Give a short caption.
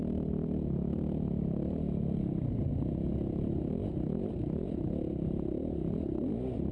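Dirt bike engine running at speed across sand, with heavy wind rush on a helmet-mounted microphone.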